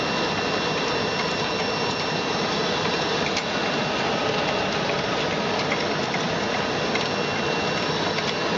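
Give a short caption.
Bubble-type washing machine running with fish in it: a steady churning, rain-like rush of air-agitated water.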